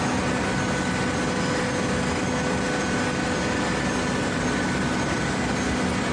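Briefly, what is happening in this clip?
Industrial horizontal hydraulic baler for shredded paper running: a steady machine hum with several steady tones from its hydraulic power unit.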